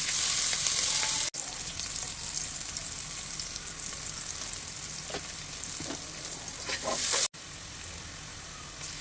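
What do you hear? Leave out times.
Sliced onions sizzling in hot oil in a steel pan, with a spatula stirring and scraping against the metal.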